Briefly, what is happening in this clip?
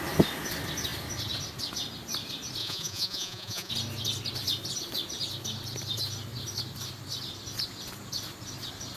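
Small birds chirping continuously in quick, high notes, over a faint low hum.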